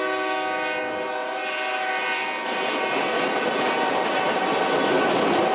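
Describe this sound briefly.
Air horn of a GE B40-8W diesel locomotive sounding the grade-crossing signal as the train passes.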